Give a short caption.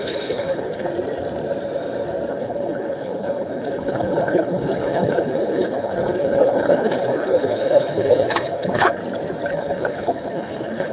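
Underwater sound through a camera housing: a steady watery rumble with the bubbling of scuba divers' exhaled air, with a few brief higher hissing patches and scattered ticks.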